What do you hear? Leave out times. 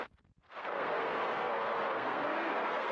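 CB radio receiver on channel 28 picking up weak, distant skip transmissions: several bursts of heavy static with faint, garbled voices buried in it, each cutting off abruptly as the squelch closes.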